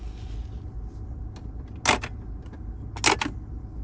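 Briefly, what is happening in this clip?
Sharp plastic clicks of car interior trim being worked by hand.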